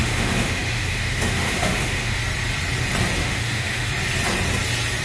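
Ribbon blender running steadily: a motor hum with a steady high whine as the helical ribbon churns detergent powder in a steel trough.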